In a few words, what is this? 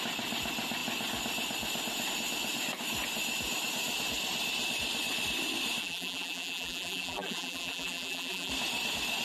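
axe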